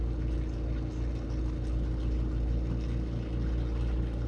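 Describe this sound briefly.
Glassblowing bench torch burning steadily with a continuous hiss, over a steady low hum.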